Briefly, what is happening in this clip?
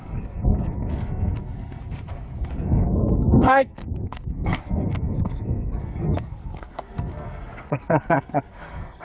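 A tennis player on a hard court moving with a body-worn camera: scuffing footsteps and rumble from the camera's movement, with sharp knocks of ball and racket throughout.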